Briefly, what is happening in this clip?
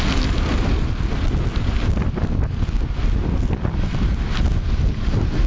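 Wind buffeting the microphone of a bicycle-mounted camera while riding: a loud, steady, low rumbling noise.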